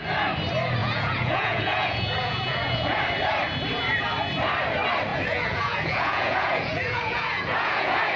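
A large celebrating crowd of marchers shouting together, many voices overlapping in a steady, dense mass.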